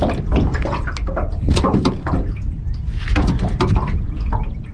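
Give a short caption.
Small waves lapping and slapping against a metal boat hull in an irregular run of knocks and splashes, with wind rumbling on the microphone.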